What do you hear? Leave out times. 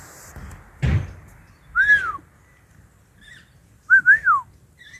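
A person whistling to call pet birds.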